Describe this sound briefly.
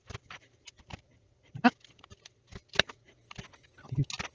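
Plastic keycaps of a Commodore 64 keyboard clicking and tapping as they are pushed back onto their spring-loaded key plungers, in quick, irregular light clicks.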